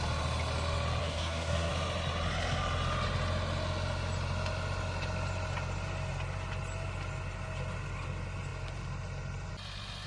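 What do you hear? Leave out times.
Farm tractor's diesel engine running steadily under load as it pulls a disc harrow through ploughed soil. It grows fainter as the tractor moves off.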